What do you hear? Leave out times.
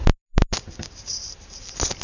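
Handling noise of wired earphones being plugged into a phone and fitted: sharp clicks and rubbing close on the microphone.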